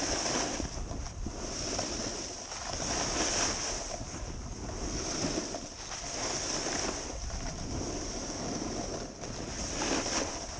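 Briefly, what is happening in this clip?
Snowboard sliding down a groomed piste, its edges scraping over the snow in swells with each turn. Wind rushes over the helmet-mounted microphone.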